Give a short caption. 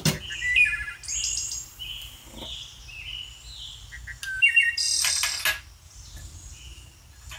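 Small birds chirping: short high chirps and quick trills scattered throughout, with a few sharp clicks among them.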